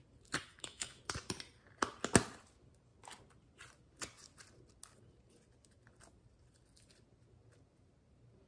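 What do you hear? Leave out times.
Hand-worked slime mixed with soft clay, giving sticky crackling and popping clicks as it is pressed, squeezed and pulled apart.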